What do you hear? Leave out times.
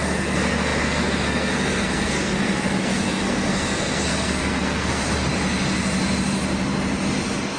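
Class 43 HST diesel power car working under power as the train moves off, with the coaches running past on the rails.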